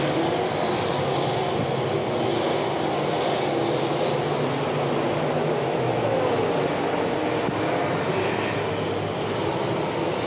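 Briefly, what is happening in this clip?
Engines of several dirt-track Modified Street race cars running at race speed around the oval, blending into a steady drone.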